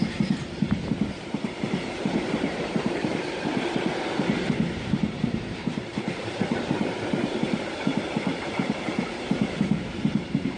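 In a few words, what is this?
freight train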